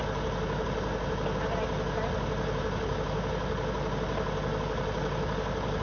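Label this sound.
fire engine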